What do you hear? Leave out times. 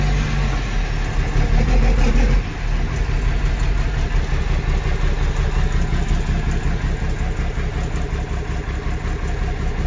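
Heavy truck's engine running under way, heard from inside the cab.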